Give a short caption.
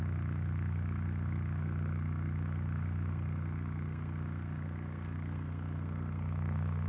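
Aiwa oval midbass speaker driver playing free air, its cone moving hard on a 30 Hz bass tone, heard as a steady low drone with stacked overtones.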